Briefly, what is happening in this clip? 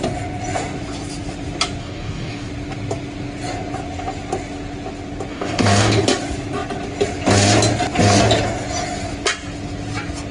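Metalworking machinery running with a steady hum, broken by four short, loud bursts with a low buzz in them.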